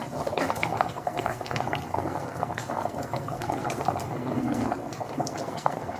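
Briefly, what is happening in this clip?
Thick chicken curry boiling in an open pressure cooker pot, a continuous dense bubbling with many small pops.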